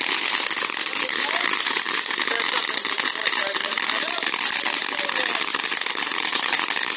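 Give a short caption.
Consumer ground fountain firework spraying sparks, with a steady hiss and dense crackling.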